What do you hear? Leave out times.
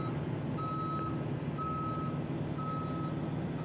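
Diesel dump truck reversing.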